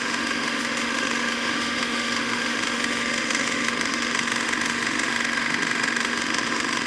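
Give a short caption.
A steady motor-like hum of several fixed tones over an even hiss, unchanging throughout.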